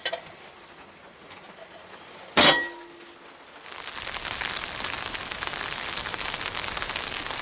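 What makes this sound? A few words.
rain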